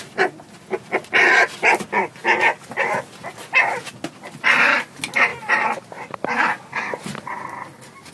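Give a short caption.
American Bully puppies giving short, high cries as they play-fight.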